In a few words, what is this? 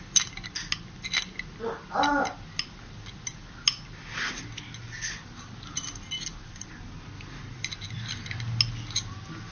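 bending pliers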